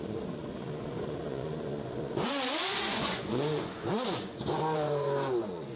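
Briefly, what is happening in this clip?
BMW V12 LMR race car's V12 engine idling.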